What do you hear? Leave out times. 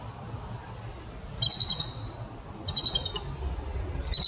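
Eagles calling: three short bouts of rapid, high-pitched repeated notes.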